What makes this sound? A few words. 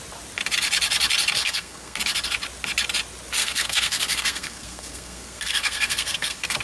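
pencil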